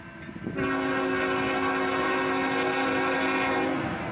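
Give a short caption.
Nathan K5HL five-chime air horn on a CSX ET44AH diesel locomotive sounding a sequence of long, long, short and long blasts, the pattern of a grade-crossing signal. The horn grows loud as the locomotive nears and passes close. Between blasts the diesel engine and the wheels of the loaded coal train rumble.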